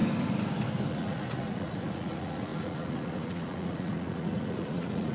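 Cessna 182's piston engine and propeller running with a steady drone, heard from inside the cockpit during the landing rollout; it gets a little louder near the end.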